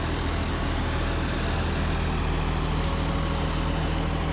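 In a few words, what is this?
tractor engine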